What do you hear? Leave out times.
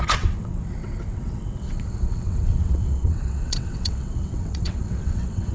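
A .444 Marlin lever-action rifle being loaded with a single cartridge.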